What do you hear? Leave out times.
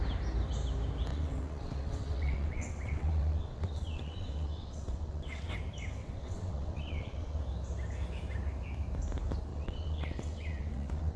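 Birds chirping and singing in short, scattered calls, over a steady low rumble.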